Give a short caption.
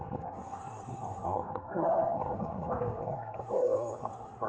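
Scuba diver's regulator breathing underwater.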